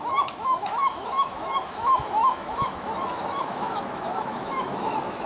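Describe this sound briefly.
Gulls calling from the rooftops.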